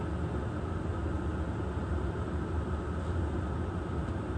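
Steady low vehicle rumble heard from inside a car, with no sudden sounds.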